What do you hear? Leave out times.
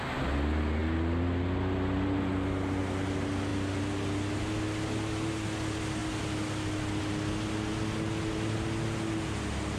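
Can-Am Maverick X3 turbo side-by-side engine running at a steady cruising speed while driving through muddy water, with a rushing hiss over the first two-thirds.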